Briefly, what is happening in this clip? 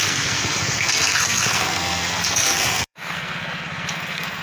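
Small motorcycle and car engines running as they pass slowly through flood water on the road, with a metal hoe scraping mud and gravel across the asphalt.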